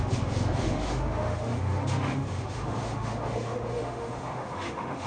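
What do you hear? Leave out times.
Hands rubbing and squeezing a man's arm and hand during a barber's massage, with scattered soft clicks and taps.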